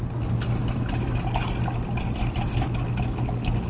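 Wire whisk stirring watermelon vinaigrette in a glass bowl: liquid sloshing with many light, irregular clicks of the wires against the glass.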